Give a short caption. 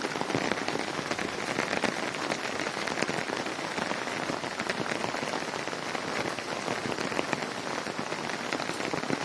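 Snow falling thickly onto apple tree leaves and wet ground, a steady patter of many small hits.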